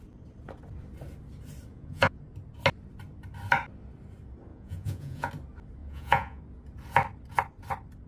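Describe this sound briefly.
Chef's knife chopping onion and carrot on a wooden cutting board.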